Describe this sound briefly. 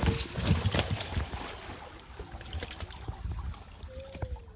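Water splashing and sloshing as large fish thrash in a cast net being hauled from the water.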